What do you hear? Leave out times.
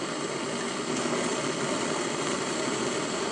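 A few light clicks and knocks of metal being handled.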